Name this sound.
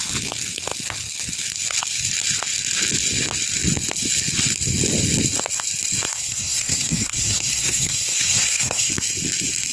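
welding arc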